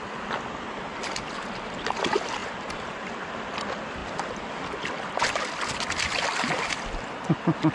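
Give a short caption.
Hooked brown trout splashing and thrashing at the surface of a stream during the fight, over the steady rush of flowing water. The splashes come in several bursts.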